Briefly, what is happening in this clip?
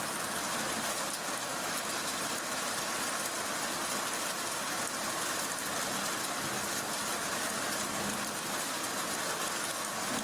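Hailstorm: hail and heavy rain falling hard and steadily, a dense hiss thick with fine ticks of stones striking.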